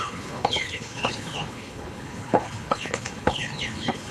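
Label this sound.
chicken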